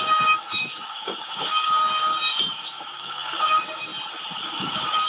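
CNC router spindle running with its bit carving a relief pattern into a wooden panel: a steady cutting noise with a high whine that comes and goes as the bit moves through the wood.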